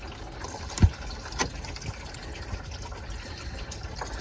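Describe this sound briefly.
Coolant draining from the 2008 Ford Focus's open radiator drain into a catch pan, a steady trickle, with a few sharp clicks of a small screwdriver prying at the metal hose clip.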